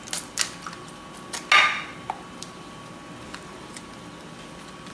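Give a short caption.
Scattered clicks, taps and soft scrapes of a serving spoon scooping tomato sauce from a plastic tub and spreading it over pasta in baking dishes.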